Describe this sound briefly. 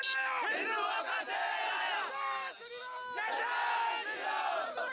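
Crowd of men shouting slogans together in long, loud bursts, with short thinner breaks between them.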